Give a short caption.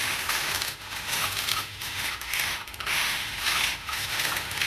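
Hard plastic toy tractor pushed by hand across a rough concrete floor: its plastic wheels roll and scrape in a dense, rattling clatter that stops briefly a few times.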